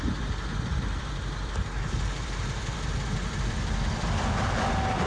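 Wind buffeting the phone's microphone: a low, gusty rumble that grows louder and fuller near the end.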